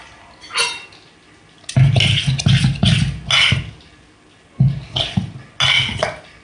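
Steel ladle stirring and scooping thick fermented dosa batter in a stainless steel vessel, scraping and clinking against the sides. It comes in two spells, about two seconds in and again near five seconds.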